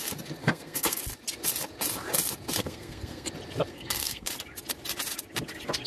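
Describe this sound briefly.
Arc welding crackling and sputtering in irregular spurts as a steel rebar rod is welded to upright steel strips.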